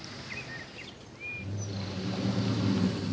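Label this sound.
car engine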